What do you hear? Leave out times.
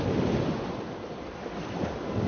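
Ocean surf breaking and washing over rocks, with wind noise on the microphone.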